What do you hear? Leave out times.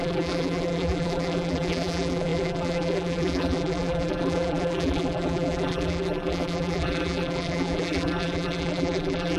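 KiHa 47 diesel railcar running along the line, heard from inside the car.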